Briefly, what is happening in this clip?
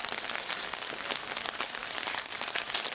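Steady rain falling, a dense patter of raindrops that keeps up without a break.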